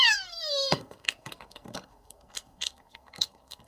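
A person voicing a high cat's meow for a toy cat, one call of about a second that rises and then falls. It is followed by a string of light clicks and taps of plastic toy figures on a toy food dish and wooden floor.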